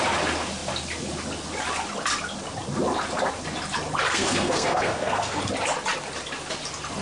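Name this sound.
water splashing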